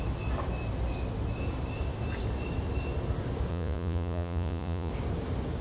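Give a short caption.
Outdoor ambience.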